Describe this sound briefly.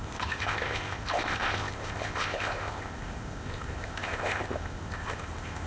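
Water splashing and sloshing as an aluminium landing net is moved through the river and lifted out, water running off its mesh; a string of irregular splashes.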